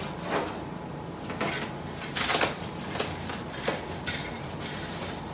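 Packing wrap rustling and crinkling in short, irregular bursts as a small part is unwrapped by hand, the loudest crinkle about two and a half seconds in.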